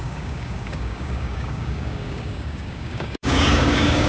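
Low, steady rumble of wind on the microphone and tyres rolling on pavement as a bicycle is ridden. A sudden cut about three seconds in brings louder street traffic noise.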